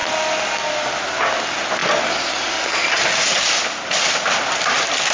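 Caterpillar excavator demolishing a wood-frame house: timber splintering and debris crashing in several bursts, with a sharp crack near the end, over a steady hiss.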